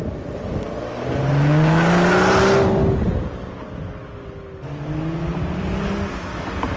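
BMW 135i's turbocharged straight-six, straight-piped through a muffler delete, accelerating hard: the exhaust note climbs in pitch, drops back, then climbs again, and starts a third climb near the end. The first pull, about a second in, is the loudest.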